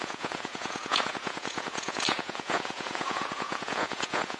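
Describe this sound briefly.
Carving knife paring small shavings off the edges of a small wooden paddle to round and smooth them: faint cutting with a few sharp snicks.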